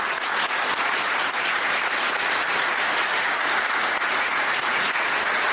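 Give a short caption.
Audience applauding: many people clapping, breaking out all at once and holding steady.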